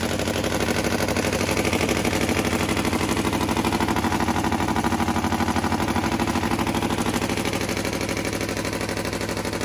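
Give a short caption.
Nitro-burning Top Fuel drag motorcycle engine running loud and steady at the starting line.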